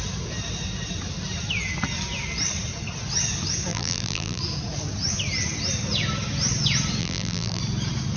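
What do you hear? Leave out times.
A bird calling over and over.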